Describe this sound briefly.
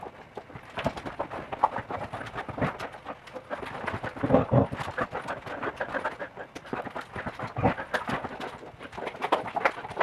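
Border collie scrambling and pouncing while playing with a flirt-pole toy: a fast, uneven run of paw and claw taps and scuffs on the floor.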